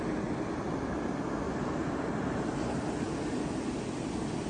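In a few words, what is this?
balloon burner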